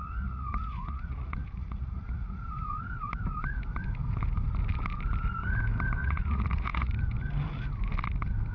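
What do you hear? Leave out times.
Heavy wind rushing and buffeting over a GoPro camera mounted on the strut of a flying kite, with a thin wavering whistle that drifts up and down in pitch as the airflow changes.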